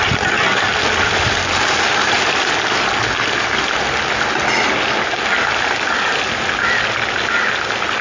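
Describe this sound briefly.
Beer-marinated chicken leg pieces deep-frying in a wok of boiling oil.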